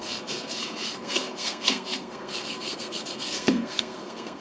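Foam brush rubbing acrylic craft paint onto the bare wooden bars of a canvas frame in quick repeated strokes, about four a second. There is a single knock about three-quarters of the way through.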